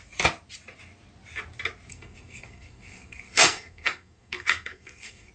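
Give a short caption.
Plastic snap-fit clips of a Huawei EchoLife HG8145V router's top cover popping loose as a flat-blade screwdriver pries the cover off.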